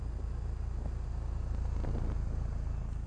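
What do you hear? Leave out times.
1988 Heil heat pump outdoor unit running, still partly caked in ice.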